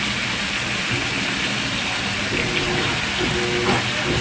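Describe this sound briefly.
Chicken frying in a pan, a steady sizzling hiss.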